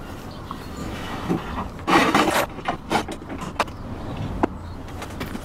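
Hand tap being turned with a T-bar tap wrench to cut threads in a drilled metal plate: faint, irregular metallic scraping and a few sharp clicks, the loudest scrapes about halfway through.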